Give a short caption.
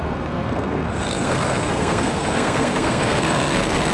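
Loud, steady rush of propeller wash and air over the airframe, with the thin whine of the electric motor wavering in pitch, picked up by a camera inside the cockpit of an E-flite PT-17 Stearman radio-controlled biplane.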